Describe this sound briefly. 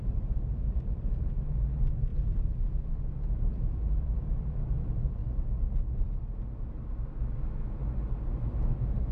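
Car driving along a road, its engine and tyre noise heard from inside the cabin as a steady low rumble.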